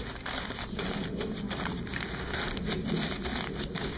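Brown paper bag being crumpled and twisted by hand into tinder, an irregular crackling rustle of many small crinkles.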